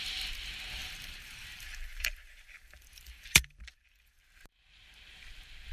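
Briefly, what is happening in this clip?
Skis turning through deep powder snow: a hiss that swells and fades with each turn, over a low rumble of wind buffeting the camera microphone.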